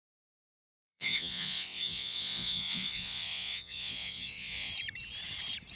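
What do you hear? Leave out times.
Common kestrel nestlings giving shrill, overlapping begging calls at feeding time in the nest.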